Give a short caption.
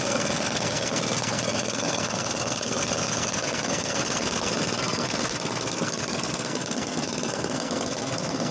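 Kolm EZ 65 four-stroke petrol engine running in a large model Focke-Wulf Fw 190 D, its propeller turning.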